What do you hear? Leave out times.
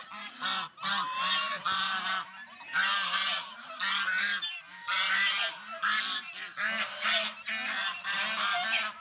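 A flock of domestic geese honking nonstop, many harsh calls overlapping with no pause.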